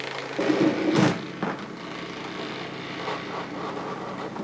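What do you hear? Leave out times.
Cabela's vibratory case tumbler running: a steady motor hum with the rattle and hiss of brass .223 casings churning in corncob media.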